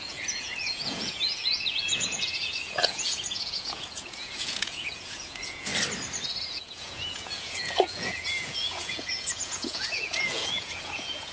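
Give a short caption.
A chorus of many small birds chirping and twittering continuously, with a few short sharp clicks scattered through it.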